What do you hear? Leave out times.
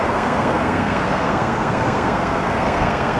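Road traffic: cars driving past on a street.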